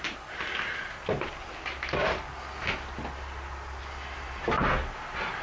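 Footsteps on old wooden floorboards strewn with broken plaster: a few sharp knocks and crunches, the loudest about two seconds in and another near five seconds, with fainter clicks between.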